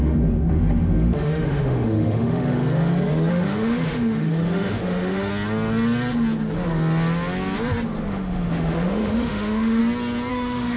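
Nissan S13's turbocharged SR20DET four-cylinder engine heard from inside the cabin during a drift, its revs rising and falling every second or two as the throttle is worked, with the tyres squealing underneath.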